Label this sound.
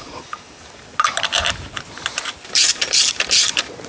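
ratchet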